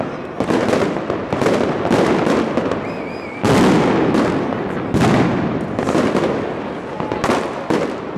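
Fireworks and firecrackers going off in a dense barrage of bangs and crackles, with two especially loud booms just before and just after the middle. A brief warbling whistle sounds just before the first of those booms.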